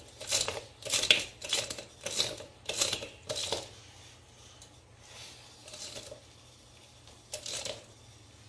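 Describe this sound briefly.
Hand wrench running new lug bolts down onto a tractor's front wheel hub: bursts of quick metallic clicks and rattles as the handle is worked, with short pauses between bolts.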